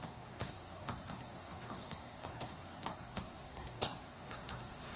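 Typing on a computer keyboard: a quiet run of irregular key clicks as a line of text is entered.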